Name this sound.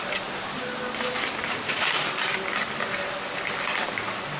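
handling noise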